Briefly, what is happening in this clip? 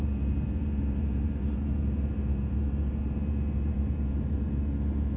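Airbus A320 cabin noise in the climb: steady jet-engine drone and airflow rumble with a constant hum, heard from inside the cabin.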